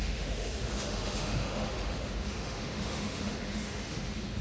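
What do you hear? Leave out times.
A long mixed freight train's cars (autoracks, tank cars and covered hoppers) rolling past close by: a steady rumble of steel wheels on the rails with scattered faint clicks.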